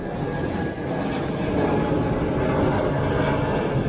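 A distant engine rumble, steady and without clear pitch, swelling slightly about a second in, with a few faint clicks.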